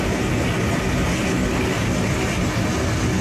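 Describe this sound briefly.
Steady low rumbling drone with a faint hiss above it: a 'sound of space' ambient recording, said to be electromagnetic signals converted into audible sound.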